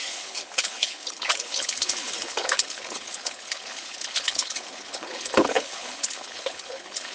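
Meltwater splashing and trickling on wet, slushy ice, with irregular small splashes and clicks as a freshly caught smelt is handled in the water by the ice hole. A louder splash or knock comes about five seconds in.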